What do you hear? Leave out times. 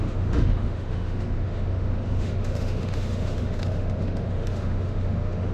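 Steady low hum of shop background noise.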